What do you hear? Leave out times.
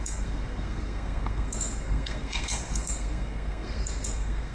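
Computer mouse and keyboard clicks, scattered and irregular.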